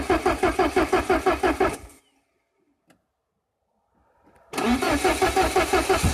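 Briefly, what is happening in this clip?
Porsche 944 four-cylinder engine being cranked hard by its starter after 20 years sitting, with an even rhythmic chug. The cranking comes in repeated bursts with short silent pauses between them.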